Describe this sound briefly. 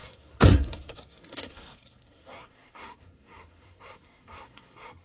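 A vehicle door shutting with one loud thump.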